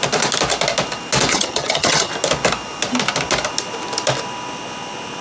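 Typing on an IBM ThinkPad 760XL laptop's long-travel keyboard: a quick run of key clicks for about four seconds, which then stops.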